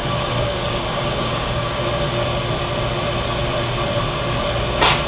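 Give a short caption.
Steady pump hum with several steady tones as a hand-held coolant wash-down gun sprays liquid over a TRT160 trunnion rotary table, checking it for air leaks.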